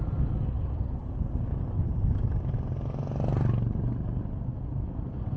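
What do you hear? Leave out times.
Motorcycle engine running at riding speed, with wind and road noise.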